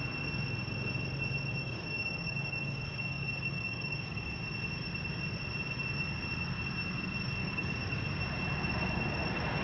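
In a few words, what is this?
ambient noise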